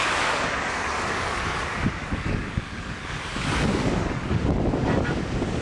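Road traffic passing along a street, with wind buffeting the microphone in gusts that grow stronger about halfway through.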